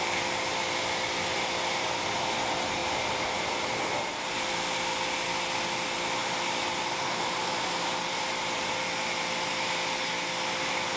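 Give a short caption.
Pressure washer spraying a car's body.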